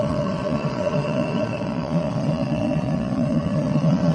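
Powermat PM-NAG-30KN 30 kW oil-fired space heater with flue running steadily: fan and burner make a constant blowing noise with a steady hum.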